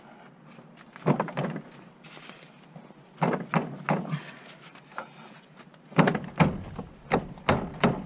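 A series of sharp knocks and clanks from hand work on the underside of a car, with tools and parts striking in uneven groups. The knocks come quicker and heavier in the second half.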